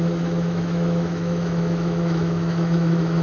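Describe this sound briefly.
Bosch hand-held immersion blender running steadily, pureeing boiled vegetables and chicken in a steel pot.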